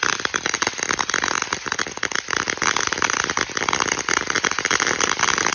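Ground-based consumer firework fountain throwing crackling sparks: a dense, rapid crackle of many small pops.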